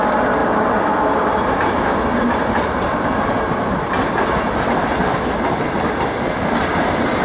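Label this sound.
train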